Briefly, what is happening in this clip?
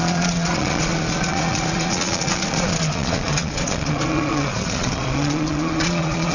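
Opel rally car's engine heard from inside the cabin at racing speed on a gravel stage, its pitch climbing and dropping again and again with the throttle and gear changes, over a constant hiss of tyres and gravel.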